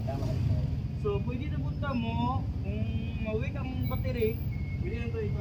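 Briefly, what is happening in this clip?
People talking, over a steady low rumble.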